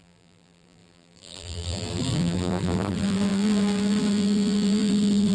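Quadcopter's electric motors and propellers spinning up from rest about a second in, a loud whine rising in pitch as the quad lifts off, then holding a steady pitch.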